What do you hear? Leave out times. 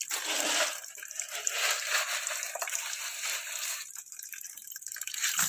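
Tap water running and splashing into a plastic bucket onto a bed of wet filter material. The splashing comes and goes, with a few short knocks.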